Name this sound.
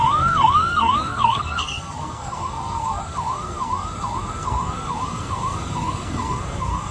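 siren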